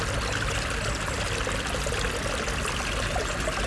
Bubbling waterfall, small stream, Údolní, Praha, Czechia - Bubbling waterfall, small hillside stream
This small stream runs from the top of hill near here to the river Vlatava. Through Branik town it flows out of sight or hearing in pipes underground. But here it still tumbles down the steep hillside. In two places it slows to form dark ponds amongst the trees where sometimes visited by a couple of mallard ducks. This waterfall is just above the lower pond and makes a nice bubbly contrast to the constant traffic noise of the area.
Praha, Česko, 6 April 2022